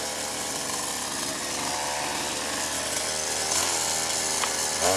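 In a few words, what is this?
brushcutter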